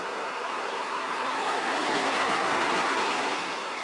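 Sea surf breaking on the shore: one wave's rush swells up, peaks about two-thirds of the way through, then eases off as it washes in.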